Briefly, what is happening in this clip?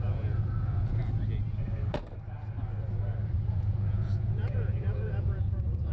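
Chevrolet Camaro autocross car's engine idling with a steady low hum that swells and shifts a few times.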